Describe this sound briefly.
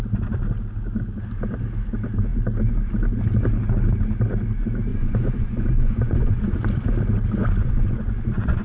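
Strong wind buffeting the microphone in a steady, gusting low rumble, over choppy water slapping at the kayak.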